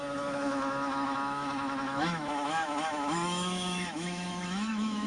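Small two-stroke 1/5-scale RC car engine running with a buzz, its pitch holding steady, then dropping and rising again as the throttle is eased and opened.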